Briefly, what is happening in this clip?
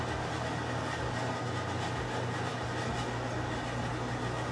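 A steady low mechanical hum with an even hiss over it, unchanging throughout.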